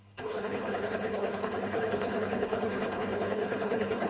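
Draper pillar drill switched on with a click and run steadily at its slow belt speed, a motor hum with belt-and-pulley whir, then switched off with a sharp click near the end. It is running with its pulley cover lined with aluminium-backed bitumen deadening and rubber grommets under its base, which the owner measured as cutting its noise by about 10 dB.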